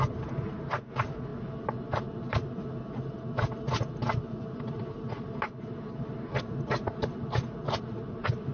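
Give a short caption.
Chef's knife slicing beets on a wooden cutting board.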